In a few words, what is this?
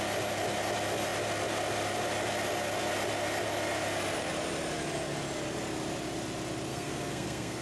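engine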